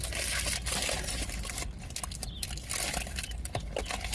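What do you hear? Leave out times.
A candy bar wrapper crinkling and rustling as it is handled and pulled open, in irregular crackles with a few sharper clicks.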